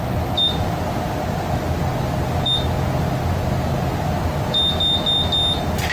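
VS Sassoon Curl Secret automatic curler beeping while it curls a section of hair: single short high beeps about every two seconds, then four quick beeps near the end that signal the curl is done and ready to release. A brief noise follows as the curl is let out.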